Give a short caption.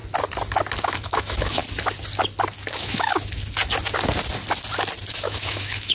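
Helmeted guineafowl pecking seed off wooden stumps: a rapid, irregular run of sharp taps of beaks on wood.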